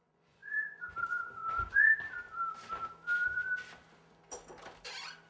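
A person whistling one held note for about three seconds, with two short upward slides, over scattered light knocks or taps.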